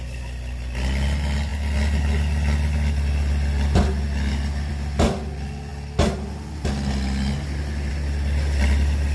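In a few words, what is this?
truck horn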